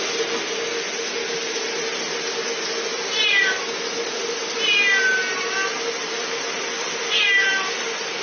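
A domestic cat meowing three times, each call falling in pitch, the middle one the longest, over a steady low hum.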